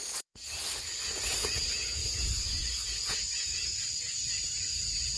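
Steady high-pitched drone of insects chirring, with a low rumble underneath from about half a second in. The sound cuts out completely for a moment just before one second.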